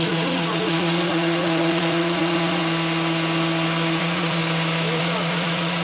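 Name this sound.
orbital sander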